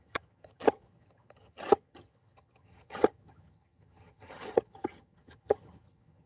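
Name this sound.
knife chopping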